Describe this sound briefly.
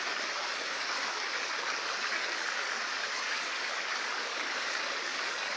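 Whitewater river rapids rushing over and around rocks: a steady, even rush of water with no breaks or changes.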